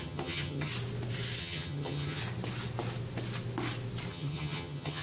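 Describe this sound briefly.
A scrap of cardboard rubbed back and forth over a glue-coated cardboard square, smoothing out the glue.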